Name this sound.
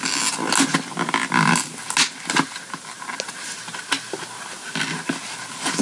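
plastic packaging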